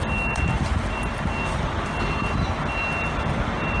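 A vehicle's reversing beeper sounding a repeated high-pitched beep, roughly once a second, over a low rumbling background noise.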